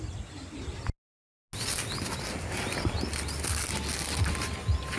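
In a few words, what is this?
bird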